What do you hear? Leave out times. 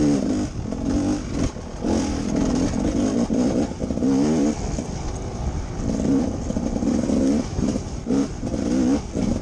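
Off-road dirt bike engine revving up and down under hard riding.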